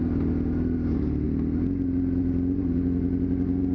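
Motorcycle engine running under a steady road cruise, its note dipping slightly about a second in and then holding level.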